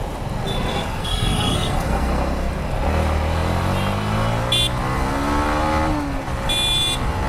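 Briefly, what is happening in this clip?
Yamaha MT15 motorcycle engine accelerating and shifting in traffic, its pitch climbing and dropping back again and again over a steady rush of wind.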